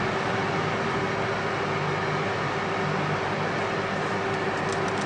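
Steady mechanical hum with a hiss, like a running fan, carrying one constant low tone.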